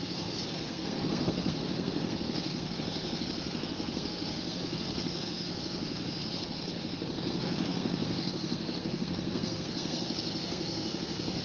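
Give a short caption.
Band sawmill running and sawing a small mahogany log into boards.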